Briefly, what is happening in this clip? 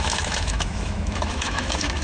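Crinkling of a foil-lined paper sandwich wrapper being handled and peeled back from a roast beef sandwich, with chewing, over a low steady hum.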